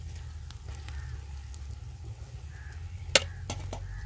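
Rice tipped from a plate into a large aluminium pot of egg masala cooking over a fire, with faint sizzling under a steady low rumble. One sharp knock a little past three seconds in, and faint crow caws.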